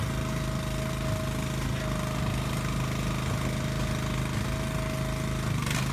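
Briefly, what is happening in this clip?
Hydraulic log splitter's small engine running steadily, with a thin whine from the hydraulics that comes and goes.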